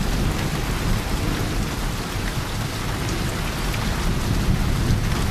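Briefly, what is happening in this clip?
Heavy thunderstorm rain pouring steadily.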